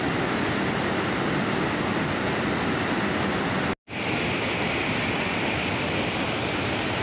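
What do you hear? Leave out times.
Floodwater pouring over a dam spillway and churning white at its foot.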